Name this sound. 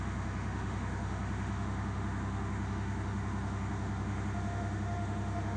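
diesel engine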